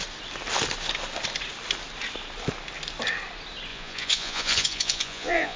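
Steel zipline cable and its fittings clicking and knocking irregularly as two people haul it taut by hand, with some rustling.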